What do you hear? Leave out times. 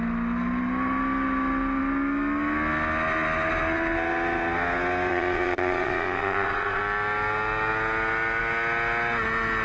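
2008 Yamaha R6's inline-four engine heard onboard.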